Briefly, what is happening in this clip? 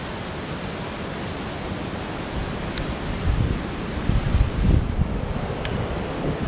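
Wind buffeting the microphone in gusts over a steady rush of breaking surf.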